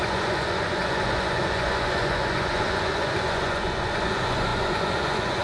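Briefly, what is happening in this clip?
Steady vehicle engine rumble and hiss heard from inside a car's cabin.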